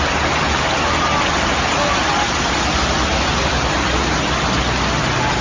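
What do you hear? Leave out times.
Heavy rain falling steadily on a flooded road, with cars and motorbikes running and sloshing through the flood water underneath.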